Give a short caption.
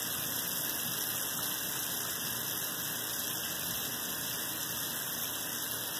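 Steady high hiss with no distinct sounds in it.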